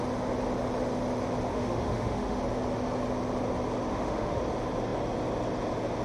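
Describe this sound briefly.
Combine harvester working a wheat field.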